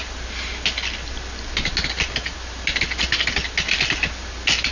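Computer keyboard typing: irregular runs of quick keystrokes as a web address is typed, over a steady low hum.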